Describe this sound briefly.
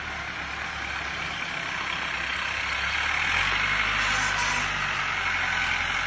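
Shibaura farm tractor's diesel engine running as the tractor drives around, its level swelling and easing with the revs.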